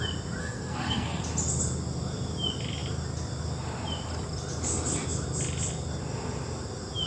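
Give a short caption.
Insects chirping.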